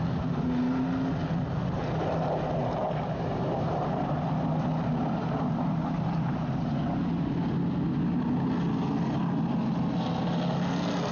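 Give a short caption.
Super late model stock cars' V8 engines running as the field circles a short oval.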